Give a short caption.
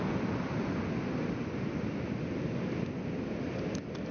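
Ocean surf breaking and washing up a sandy beach.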